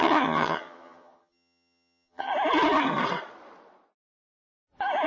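Horse whinnying: the same quavering neigh three times, about two and a half seconds apart, each starting sharply and trailing off, with silence between.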